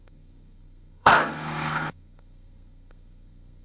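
A burst of static through the aircraft's headset intercom audio, cutting in loud and stopping abruptly after less than a second, over a faint steady hum.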